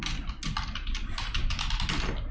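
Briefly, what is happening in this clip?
Typing on a computer keyboard: quick runs of keystroke clicks.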